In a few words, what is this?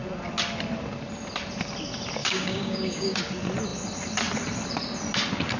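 ski poles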